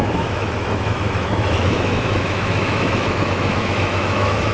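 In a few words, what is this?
train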